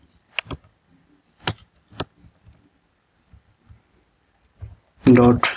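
Scattered computer keyboard keystrokes as code is typed: a handful of sharp clicks, the loudest in the first couple of seconds and fainter ones after. Near the end, a man's voice says a word.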